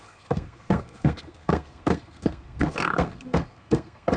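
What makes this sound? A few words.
chopping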